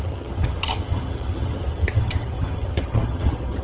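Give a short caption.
Nautilus-clone balisong (butterfly knife) trainer being flipped, its handles and blunt trainer blade clicking together as they swing open and shut.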